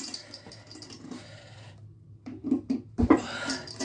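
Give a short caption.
Chain-hung grip handle and a loading pin stacked with weight plates being lifted and set down: chain links jangling and plates clanking.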